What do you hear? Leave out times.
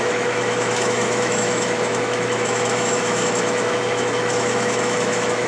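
Clausing metal lathe running under power while a single-point tool takes a threading pass on an Acme thread: a steady whine over machining noise.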